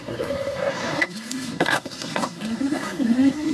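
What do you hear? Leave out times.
A 12 mm H80 foam-core fibreglass shelf panel handled and knocked into place in a boat's locker, with four sharp knocks and light scraping. A wavering, rising and falling hum of a voice runs through it.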